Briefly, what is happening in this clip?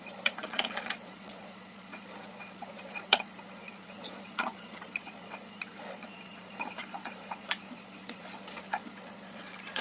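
Shop-made tap being turned by hand into a tool-steel die blank: faint, irregular clicks and ticks as the tap cuts the thread, some coming in short clusters, over a steady low hum.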